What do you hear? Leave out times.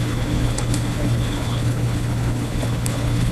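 Steady low hum with a few sharp computer mouse clicks.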